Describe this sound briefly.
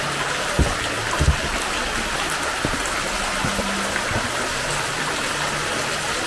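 Steady trickle of running water.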